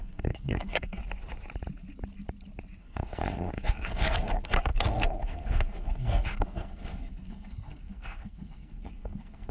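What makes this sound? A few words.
water splashing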